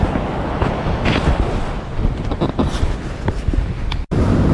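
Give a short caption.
Wind noise on the microphone over beach surf, with a few light knocks and clicks.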